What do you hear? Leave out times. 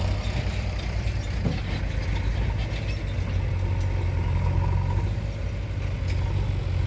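Diesel engines of a JCB 3DX backhoe loader and a Mahindra tractor running close together, a steady low drone.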